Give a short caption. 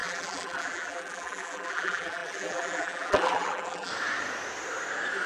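Electric RC race cars whining past in a steady stream.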